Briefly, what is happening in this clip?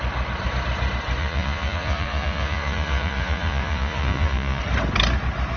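Massey Ferguson 185 tractor's four-cylinder Perkins diesel running steadily under load as it pulls a trailer of rice sacks through mud up a bank, with its mismatched front-drive axle giving little help.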